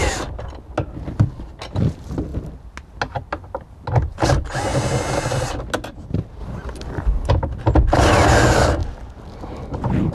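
Cordless drill with a 10 mm socket on an extension, backing out bolts in three short bursts. Each run ends in a falling whine as the motor winds down, with small clicks and knocks of handling in between.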